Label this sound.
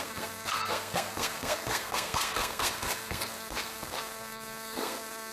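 palette knife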